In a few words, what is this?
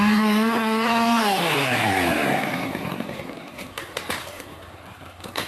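chainsaw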